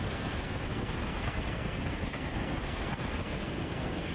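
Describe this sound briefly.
A Sodi kart's engine running hard at racing speed, heard onboard, its pitch shifting a little through the laps, over steady wind noise on the camera microphone.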